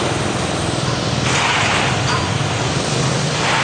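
Dekton DK-CWR2300FB electric pressure washer running with a steady low hum, its mist spray hissing against a motorbike in three short bursts: at the start, about one and a half seconds in, and near the end.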